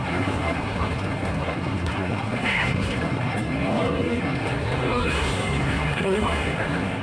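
Steady engine and road noise heard inside a moving intercity bus, with one short horn toot about two and a half seconds in.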